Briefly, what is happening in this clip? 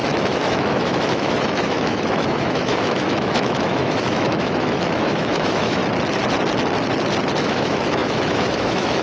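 Steady, loud wind rush over the microphone while riding a Honda Click 125 scooter, with the scooter's engine and road noise blended underneath. It stays unchanged throughout.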